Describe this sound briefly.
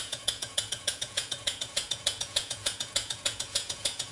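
PM Research 6CI horizontal steam engine running steadily on compressed air, its exhaust puffing in a rapid, even beat while it drives a small generator under load.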